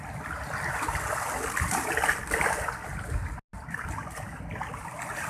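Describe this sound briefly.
Choppy, wind-driven sea water sloshing and splashing, swelling and easing in surges.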